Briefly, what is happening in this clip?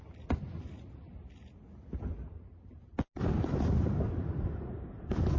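Fireworks salute: aerial shells bursting with sharp bangs and crackling.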